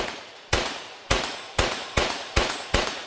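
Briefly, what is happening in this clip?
A BCM AR-15 rifle with a Hammer Comp muzzle brake firing nine rapid semi-automatic shots, each with a short echo.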